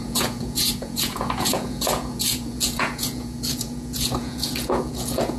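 Hands tossing sliced onions through seasoned raw steak in a plastic container: faint, soft rustling and squishing strokes, about two or three a second.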